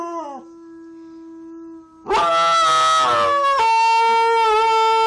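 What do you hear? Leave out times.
Standard poodle howling.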